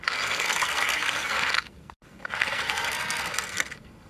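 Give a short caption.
Remote-control toy wheel loader's electric drive motors and gears whining in repeated short bursts, stopping and starting as it is driven and working its bucket.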